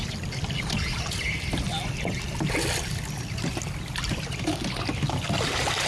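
Plastic baskets and basins knocking and clattering against each other and the wooden hull of a small boat as they are handled, with a few sharp knocks, the loudest about five seconds in. A steady low rumble runs underneath.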